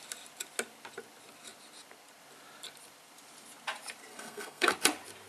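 Small clicks and taps of the Elfa-7 record player's carbolite tonearm and turnover cartridge being handled, with the arm set down on its rest; louder knocks come about four seconds in and, loudest, just before five seconds. A faint low steady hum sets in near the end.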